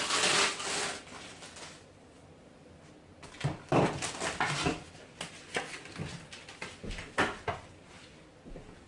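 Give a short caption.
Plastic wrapping crinkling as vacuum parts are handled.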